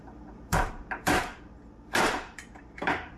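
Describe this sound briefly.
Knife chopping blue crabs in half.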